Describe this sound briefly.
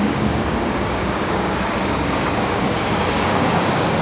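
Road traffic noise, with a motor vehicle's engine growing louder.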